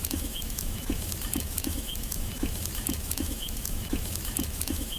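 Wood campfire crackling, with many small irregular pops over a steady low rumble.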